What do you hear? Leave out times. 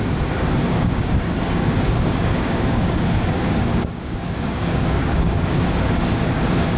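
Wind buffeting the microphone over a steady low rumble and sea noise.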